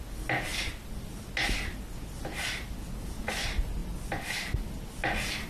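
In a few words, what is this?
knife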